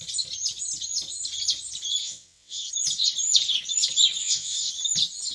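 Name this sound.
bird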